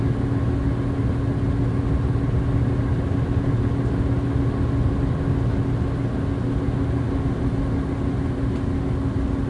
Ceiling Fan Closeup Hum
NOT IN STEREO. Hum of my ceiling fan.
Setup:
Zoom H1 (for stereo sounds)
Rode Videomic NTG (for mono sounds)
fan, hum, ceiling-fan